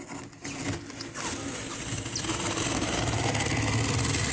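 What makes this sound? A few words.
utility knife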